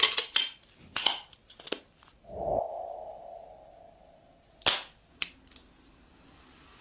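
Sharp clicks and taps of a smartphone and its accessories being handled and set down on a table, several in quick succession, then two more a few seconds later. A ringing tone comes in about two seconds in and fades away over a couple of seconds.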